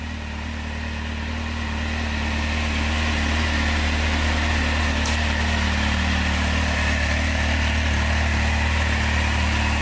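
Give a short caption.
Kawasaki Z750's inline-four engine idling steadily.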